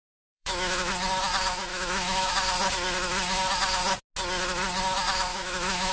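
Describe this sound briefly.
A fly buzzing in flight: a steady buzz whose pitch wavers slightly.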